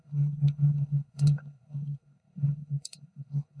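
A couple of computer mouse clicks over a low, pulsing hum.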